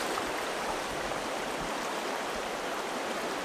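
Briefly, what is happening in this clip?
Fast river water rushing over a rocky riffle, a steady hiss.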